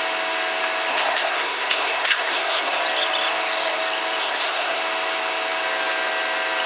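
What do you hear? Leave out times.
Steady mechanical whine of heavy construction machinery, with scattered clicks and knocks.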